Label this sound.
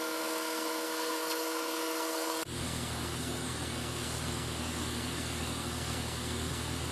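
welding arc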